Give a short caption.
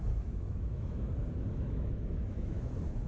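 Ocean surf washing on the shore, with wind buffeting the microphone in a steady low rumble.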